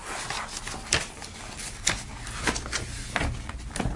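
Folded paper being handled and opened out: rustling with a quick string of short crackles as a folded poster is unfolded.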